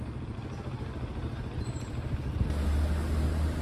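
Steady low rumble of road traffic on a city avenue. About two-thirds of the way through it turns abruptly louder and deeper as a city bus's engine runs close by.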